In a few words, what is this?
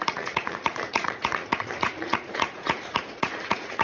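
applause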